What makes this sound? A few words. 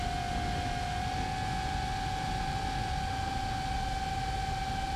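drone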